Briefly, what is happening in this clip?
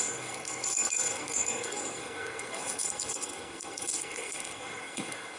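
Small brass bell on a macrame cat collar tinkling, with a metal key ring clinking, as the collar is handled.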